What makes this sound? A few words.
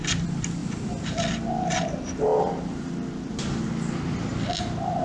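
hand tool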